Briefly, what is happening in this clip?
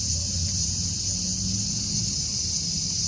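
Insects chirring in a steady, shrill chorus.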